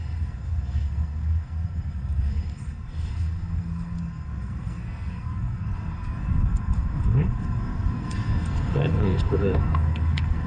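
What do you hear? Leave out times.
Scattered light metallic clicks from a spark plug in a spark plug socket and extension being handled and lowered into the cylinder head's plug well, over a steady low rumble.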